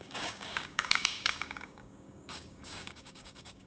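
Aerosol spray-paint can being shaken, its mixing ball rattling, with short bursts of spray hiss.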